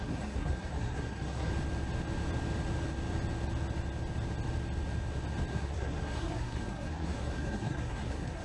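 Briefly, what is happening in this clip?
Steady low rumble of a bus cruising on the interstate, heard from inside: engine and road noise with no break or change, and a faint steady high tone over it.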